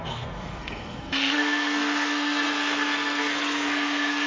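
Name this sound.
vacuum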